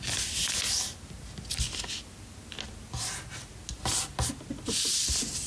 Sound effects > Objects / House appliances
Folding paper
Folding layers of paper
flatten, fold, paper